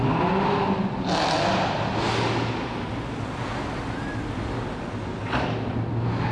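Dodge Charger driving past up close, its engine revving up in the first second and then pulling by with a few short surges of exhaust noise.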